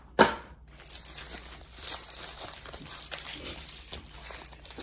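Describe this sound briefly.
Rustling and crinkling of a filo pastry packet being opened, with the roll of thin pastry sheets unrolled and spread out by hand.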